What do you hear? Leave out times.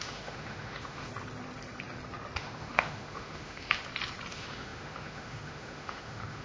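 Potato smileys deep-frying in hot oil in a wok: a faint, steady sizzle with scattered sharp pops and crackles.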